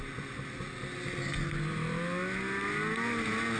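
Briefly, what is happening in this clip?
Snowmobile engine running at trail speed, with wind and track noise.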